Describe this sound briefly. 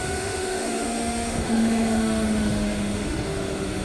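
Motorcycle engine under way, its pitch rising and falling again and again as the rider opens and eases the throttle through the bends.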